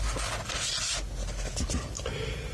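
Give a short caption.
Pages of a paperback manga volume flipped through by hand: a quick run of papery flicks and rustles.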